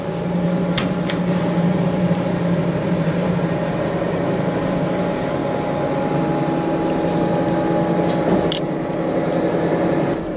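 Otis elevator machinery running with a steady hum, its low tone giving way to a higher one about halfway through, with a sharp click about a second in and another near the end.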